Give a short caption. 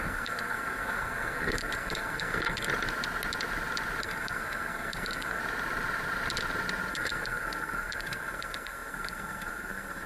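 Yamaha 660 single-cylinder dual-sport motorcycle running steadily along a rough gravel track, with scattered knocks and rattles from stones and bumps.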